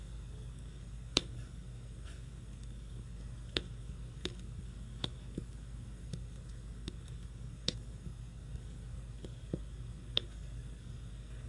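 Sharp, irregular clicks, roughly one a second, of a diamond-painting applicator pen tipped with blue tack picking up resin drills from the tray and pressing them onto the canvas.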